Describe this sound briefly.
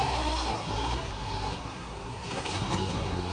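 Diesel engine of a compact farm tractor running under load and revving up and down repeatedly as its front blade pushes dumped soil.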